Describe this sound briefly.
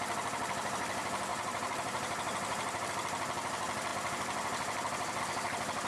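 Boat engine running steadily under a wide hiss, heard from aboard a tour boat.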